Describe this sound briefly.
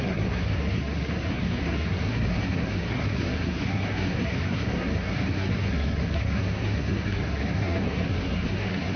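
Boat's engine running steadily under way, an even, loud low drone.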